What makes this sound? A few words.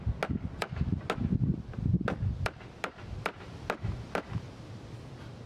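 mallet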